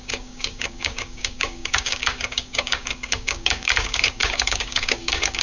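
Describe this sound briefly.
Fast typing on a Copam K-450 (LogoStar KU-450) keyboard. Its spring-over-membrane switches, each with an Alps-style click leaf, give a steady, rapid stream of thick keystroke clicks.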